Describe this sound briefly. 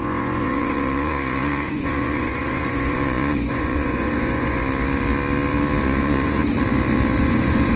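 Honda XR250 Tornado's single-cylinder engine idling.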